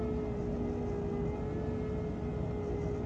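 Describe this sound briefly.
JCB wheel loader's diesel engine running steadily with a held whine.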